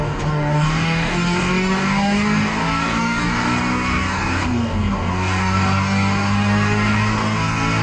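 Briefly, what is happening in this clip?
Nissan S13's turbocharged SR20DET four-cylinder driven hard on track, heard onboard.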